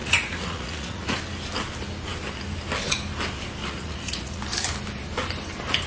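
People chewing and biting into Flamin' Hot Doritos loaded nachos, with scattered short crunches over a steady low hum.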